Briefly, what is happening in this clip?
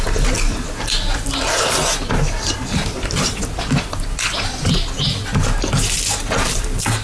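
Close-miked eating sounds: wet chewing and lip smacks, with irregular sharp clicks and smacks, and squelching as rice and curry gravy are mixed and scooped by hand.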